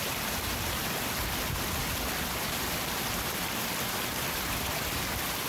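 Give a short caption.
Highland river flowing: a steady rush of running water.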